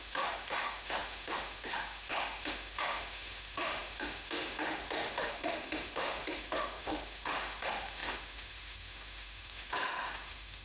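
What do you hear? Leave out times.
Fried rice stir-frying in a nonstick pan over a gas flame.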